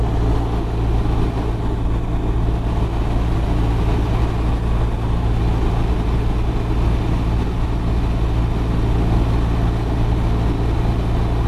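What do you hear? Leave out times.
BMW R1200RT's flat-twin boxer engine running steadily at cruising speed, with wind and road noise.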